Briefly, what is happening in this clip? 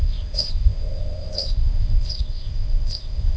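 Birdsong.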